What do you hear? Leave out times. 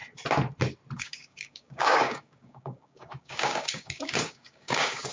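Cardboard trading cards being handled: irregular rustles, slides and light slaps of card stock as cards are sorted and set down in stacks.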